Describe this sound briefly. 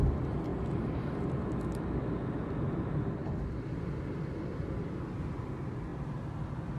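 Steady in-cabin road noise of a car driving on a wet motorway: a continuous low rumble of tyres and engine, broken by a few dull thumps.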